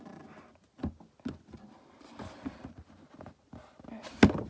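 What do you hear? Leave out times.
A cardboard board-game box being worked open by hand: scattered taps, scrapes and fingers rubbing on the card.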